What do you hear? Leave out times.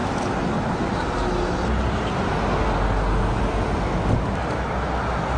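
Road traffic passing on a multi-lane road.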